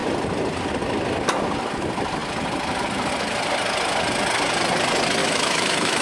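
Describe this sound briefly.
Intamin inverted roller coaster train running through its course at speed, its wheels rumbling on the steel track, with wind rushing over the on-ride camcorder's microphone.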